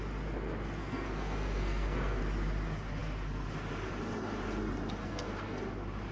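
Steady low rumble of street traffic, swelling for a second or so about one and a half seconds in, with a short clink of cutlery against a ceramic soup bowl near the end.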